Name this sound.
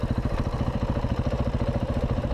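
motorcycle engine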